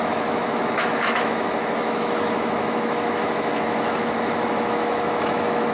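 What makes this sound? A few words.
hand tools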